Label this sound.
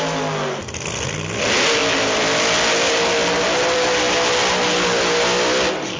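race car engine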